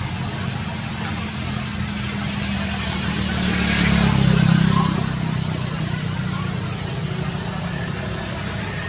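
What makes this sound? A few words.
ambient rumble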